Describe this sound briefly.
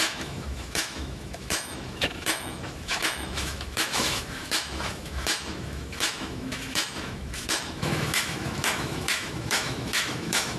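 Hammers striking red-hot steel on an anvil as a cleaver blade is forged.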